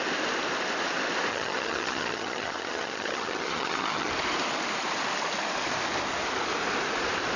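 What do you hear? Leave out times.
Fast-flowing rocky stream rushing over stones, a steady, even sound of running water.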